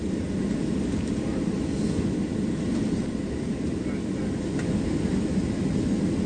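Cabin noise inside a Boeing 737-700 taxiing on its CFM56 engines at low thrust: a steady low rumble heard through the fuselage by the wing.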